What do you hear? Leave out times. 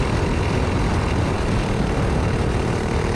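Racing go-kart engine running at speed, heard from on board with heavy wind and road noise; its pitch rises and falls a little as the kart takes the track.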